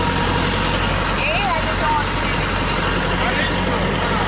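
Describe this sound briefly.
Semi-truck diesel engine idling steadily.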